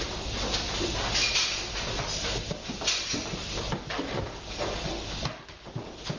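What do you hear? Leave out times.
Goats' hooves clattering and knocking on the raised platform of a milking parlour.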